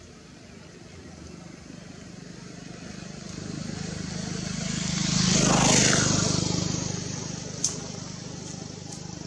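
A motor vehicle passing by: its engine sound swells to a peak about six seconds in, then fades away.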